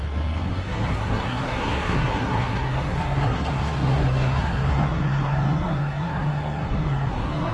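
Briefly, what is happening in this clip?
Road traffic at a busy city intersection.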